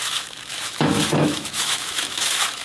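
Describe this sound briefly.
Thinly sliced beef being tossed by hand in marinade in an enamel bowl: wet squishing and rustling.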